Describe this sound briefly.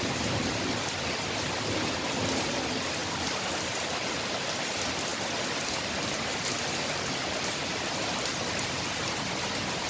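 Steady rain falling.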